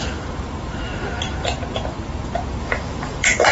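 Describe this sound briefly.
A handful of faint, sharp metal clicks and scrapes.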